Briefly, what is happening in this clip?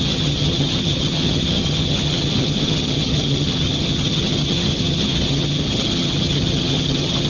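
DJI F450 quadcopter's electric motors and propellers, heard from a camera mounted on the frame.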